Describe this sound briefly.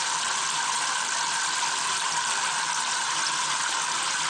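Kitchen faucet spray running steadily, its streams splashing onto a bathing African grey parrot and the stainless steel sink.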